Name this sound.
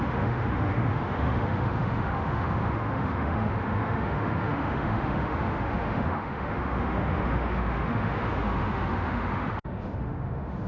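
road traffic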